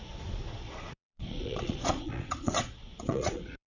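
Kitchen cleaver and steel bowl knocking against a wooden chopping board while chopped Chinese onion (kujiao) bulbs are handled. The second half holds several sharp, irregular knocks.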